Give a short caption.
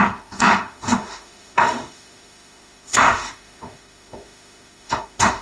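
Kitchen knife cutting garlic cloves into large pieces on a wooden cutting board: sharp knocks of the blade striking the board, in short irregular runs with pauses between them.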